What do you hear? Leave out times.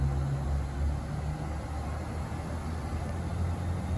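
Northern Ireland Railways Class 3000 diesel multiple unit pulling away from the platform.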